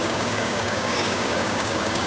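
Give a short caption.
A thick pork chop shallow-frying in oil in a skillet: a steady sizzle with faint scattered pops. A single sharp clink of cookware just after it begins.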